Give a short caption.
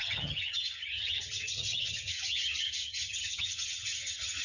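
A flock of budgerigars chattering and warbling nonstop, many birds at once, with scattered soft low thumps among the chirps.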